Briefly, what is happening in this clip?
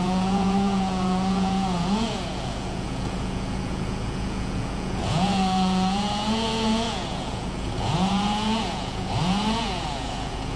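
A small engine revved up again and again in quick blips, each rising sharply and falling back.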